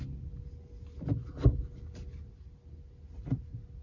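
Car cabin with a low steady rumble and about five soft knocks and clicks, the loudest about one and a half seconds in.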